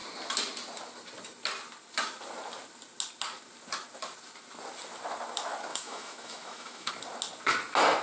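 Scattered light clicks and taps of hard plastic building-brick parts being handled on a toy fire truck's ladder boom, with one louder knock about eight seconds in.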